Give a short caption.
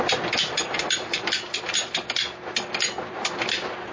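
Hand-held ratcheting plastic pipe cutter clicking as it is squeezed again and again, working its blade through a white plastic water supply pipe.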